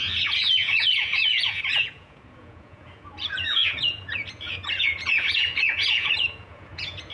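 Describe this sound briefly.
Common mynas (Acridotheres tristis) giving rapid chattering calls in long, dense runs while two of them fight on the ground.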